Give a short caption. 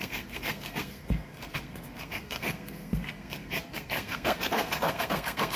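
A knife sawing through the rind of a yellow passion fruit.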